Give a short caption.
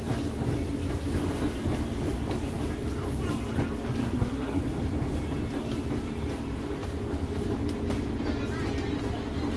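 KRL Commuterline electric commuter train running, heard from inside the car: a continuous low rumble of wheels on rails with a steady hum.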